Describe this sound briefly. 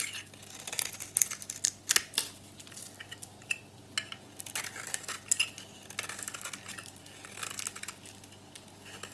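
Snap-off utility knife blade shaving a dry, painted and varnished bar of soap: irregular crisp crackles and scrapes as brittle curls break away.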